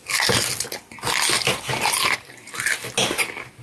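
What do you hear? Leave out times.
Irregular crunches of crisp raw bell pepper, about a dozen short strokes at uneven intervals.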